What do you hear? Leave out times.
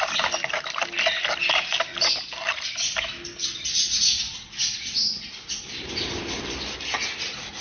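A toothbrush rubbing and scraping in quick, repeated strokes, working a thick paste of toothpaste and detergent powder in a plastic jug and over a surface.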